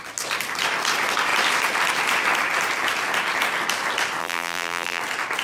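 Audience applauding: the clapping breaks out suddenly a moment in and keeps up steadily.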